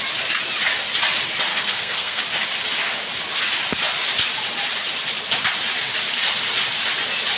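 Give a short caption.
Heavy rain mixed with small hailstones pelting concrete ground: a dense, steady hiss with many sharp ticks of hailstones striking.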